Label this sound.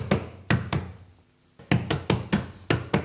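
knocking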